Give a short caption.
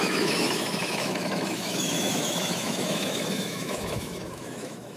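R/C monster trucks racing on a dirt track: motors and gears whining as they rise and fall in pitch with the throttle, over the rush of tyres on dirt.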